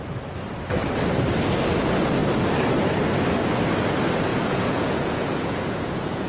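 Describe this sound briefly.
Surf on a beach.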